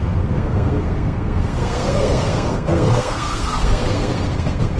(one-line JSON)
{"title": "sassnitz: fischereihafen - the city, the country & me: fishing harbour", "date": "2010-10-05 18:11:00", "description": "ship rubbing against a fender (in this case a truck tyre)\nthe city, the country & me: october 5, 2010", "latitude": "54.51", "longitude": "13.65", "altitude": "4", "timezone": "Europe/Berlin"}